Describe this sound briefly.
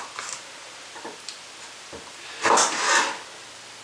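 Kitchen knife slicing a bell pepper on a wooden cutting board: a few separate cuts and knocks of the blade on the board with quiet between them.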